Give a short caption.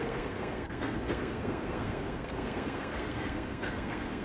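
CN double-stack intermodal freight train rolling steadily past. A continuous rumble is broken by irregular clicks and clanks of the wheels over the rail joints, with a faint steady high tone above it.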